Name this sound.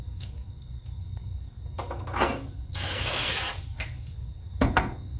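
impact driver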